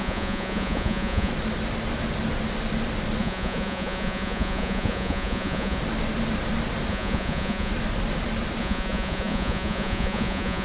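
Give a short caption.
Steady cabin noise of a shuttle bus cruising: low engine and road rumble with a constant hum, unchanging throughout.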